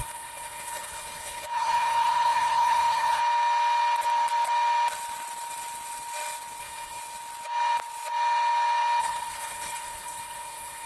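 Arc welding along a steel canister seam: the arc hisses and crackles, louder from about two to five seconds in and again briefly around eight to nine seconds, with a steady thin high tone underneath.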